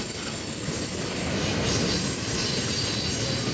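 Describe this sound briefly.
Tank cars of a freight oil train rolling past close by: a steady rumble of steel wheels on the rails, with high-pitched wheel squeals that come and go.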